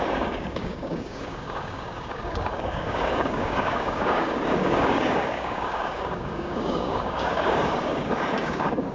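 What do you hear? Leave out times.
Skis scraping and carving over groomed snow through a run of turns.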